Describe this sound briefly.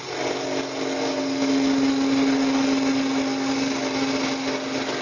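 Wood lathe running, with a turning gouge cutting into the spinning wooden blank: a steady motor hum under a continuous rasping shaving noise.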